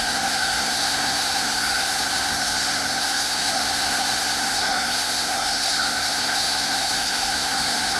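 FPV quadcopter's brushless motors and propellers whining steadily, several close pitches wavering slightly up and down with throttle.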